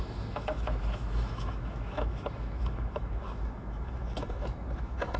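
Scattered sharp clicks and taps of plastic parts as a 3000GT's door-mirror glass, with its plastic backing plate, is handled and pressed into the mirror housing, the strongest about half a second in and near the end, over a low steady rumble.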